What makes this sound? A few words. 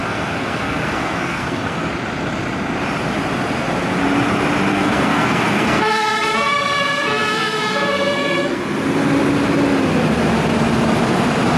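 fire truck siren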